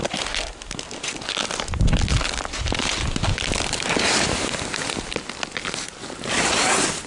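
Boots crunching over snow and thin snow-covered ice, with many crackling clicks and clothing rustling. A dull thump comes about two seconds in, and a longer rustling swish near the end.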